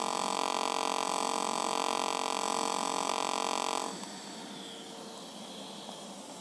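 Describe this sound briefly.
Pulsed DC TIG welding arc from an HTP Independence 210 AC/DC inverter welder.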